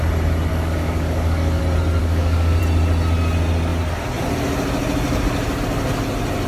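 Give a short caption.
Cummins diesel engine of a 1998 International 9400 truck heard from inside the cab, running at a steady speed on the road as a deep, even drone.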